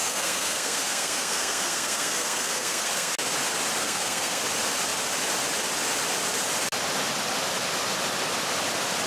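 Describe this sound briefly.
Mountain river cascading over boulders: a loud, steady rush of white water close by, with no breaks or changes.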